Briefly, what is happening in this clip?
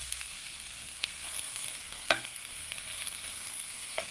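Broccoli and eggplant slices cooking in a pan on a portable gas stove, a steady sizzling hiss, with a metal spoon clicking against the pan now and then as they are stirred.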